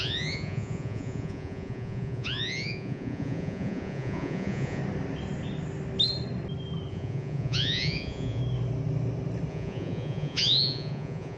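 Domestic canary giving short, single rising call notes, six in all, two to three seconds apart, over a faint steady hum.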